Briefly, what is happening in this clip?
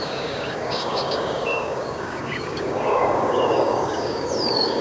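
Wild birds calling at a pond, with many short high falling calls repeated throughout.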